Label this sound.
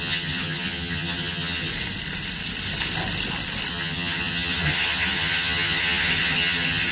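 frying meat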